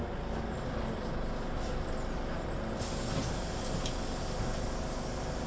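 Scania Citywide LE city bus running steadily, its engine humming with faint steady tones. About two and a half seconds in, a hiss of air joins and lasts for about four seconds; a short thump comes near the end.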